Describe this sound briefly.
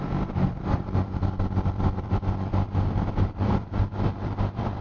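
Honda motorcycle engine running under way while riding, its pitch rising and falling slowly with the throttle, over a steady rush of wind and road noise.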